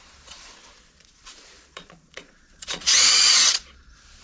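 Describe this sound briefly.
A cordless power driver unscrews the flywheel bolts on a tractor engine in about nine short bursts, its motor whine rising and falling with the trigger. Small metal clinks from handling bolts and tools come between the bursts.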